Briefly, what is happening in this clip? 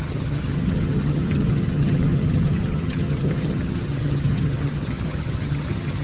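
Thunder during a rainstorm, over steady rain. A low rumble builds.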